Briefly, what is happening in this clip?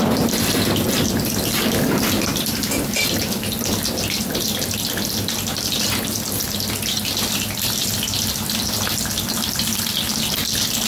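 Chopsticks and spoons clicking lightly against ceramic bowls while people eat, over a steady hiss and a low hum.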